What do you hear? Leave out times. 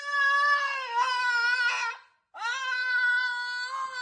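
A dog howling: two long, drawn-out howls.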